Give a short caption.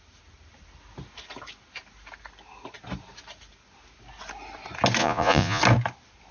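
Off-camera handling noise of small items being packed away: rustling and light knocks of bottles and pots going back into their packaging.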